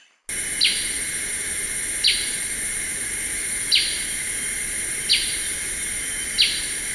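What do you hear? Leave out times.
Black-headed bulbul calls from three recordings joined end to end: first a quick run of short chirps.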